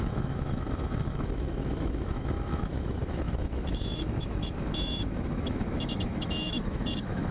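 Motorcycle on the move: wind rushing over the camera microphone with engine and road noise. Short high-pitched tones come and go for about three seconds in the middle.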